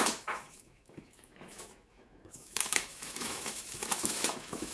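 Plastic shrink wrap crinkling as it is pulled off a cardboard game box: a short burst at the start, a quiet pause of about two seconds, then steady crinkling through the second half.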